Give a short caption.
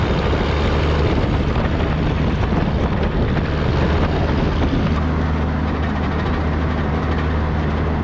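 Peterbilt cabover semi-truck's diesel engine pulling steadily at highway speed, a constant low drone under wind and road noise.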